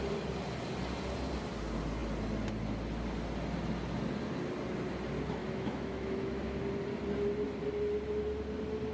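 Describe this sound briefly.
Transport for Wales Class 197 diesel multiple unit running through the platform: a steady diesel engine drone with a low rumble.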